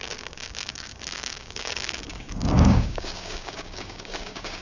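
Hands stirring a heap of small paper-tube firecrackers in a toilet pan, the tubes clattering and rustling against each other in dense little clicks. A brief low rumble comes in about two and a half seconds in.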